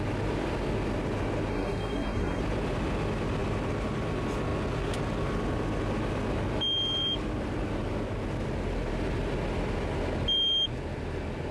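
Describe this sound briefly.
Cockpit noise of a Tecnam P2002-JF light aircraft on final approach.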